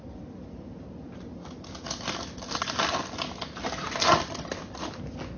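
A 2020 Panini Select football card pack's foil wrapper being torn open and crinkled by hand, starting about one and a half seconds in and dying away about five seconds in.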